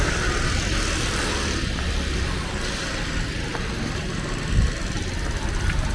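City street ambience: a steady low rumble of traffic, with a brief thump a little past halfway.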